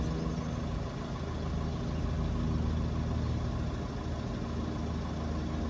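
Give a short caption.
A road vehicle's engine idling steadily, with a low, even hum.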